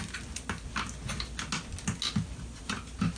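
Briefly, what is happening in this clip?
Irregular plastic clicks, scrapes and snaps, with a few louder ones, as a screwdriver pries and pokes at the black plastic housing of a Samsung laser printer's toner cartridge to break it open.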